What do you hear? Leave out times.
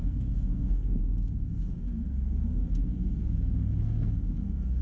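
Off-road vehicle engine running at low revs: a steady low rumble whose pitch wavers slightly, with a few faint clicks.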